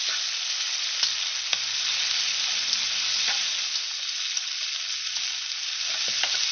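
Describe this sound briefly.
Onion, green peas and cubed chayote roots frying in oil in a nonstick wok, sizzling steadily with the occasional scrape and knock of a spatula stirring.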